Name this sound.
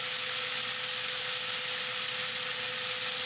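frying pan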